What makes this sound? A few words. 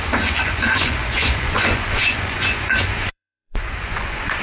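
mortar and pestle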